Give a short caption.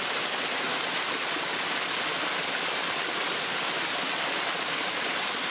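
Small stream cascading down a short steep drop, white water splashing and rushing in a steady, unbroken hiss that is strongest in the high pitches.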